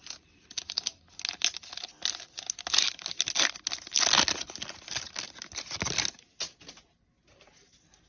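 Foil trading-card booster pack being torn open and crinkled as the cards are pulled out, loudest about four to six seconds in. After that only faint clicks of the cards being handled.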